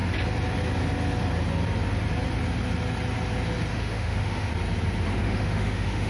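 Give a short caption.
Hitachi EX130 amphibious excavator's diesel engine running steadily under load as the machine climbs a steep river bank on its pontoon tracks, with a wavering whine over the low engine drone and a few sharp clanks from the tracks.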